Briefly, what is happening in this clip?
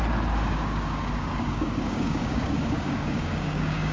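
Road traffic crossing a level crossing.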